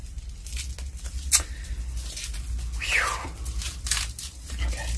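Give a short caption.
Plastic cling wrap being picked at and pulled apart by hand: faint crinkling and tearing with scattered sharp crackles, as the wrap sticks to itself.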